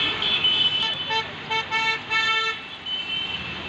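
Road traffic running past, with a vehicle horn honking several short times between about one and three seconds in, the last toot the longest.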